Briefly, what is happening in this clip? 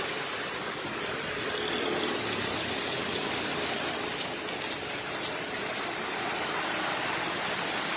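Heavy typhoon rain falling on a wet road surface: a steady, even rush.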